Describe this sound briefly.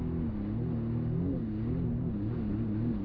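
Sea-Doo jet ski engine running at speed over choppy water.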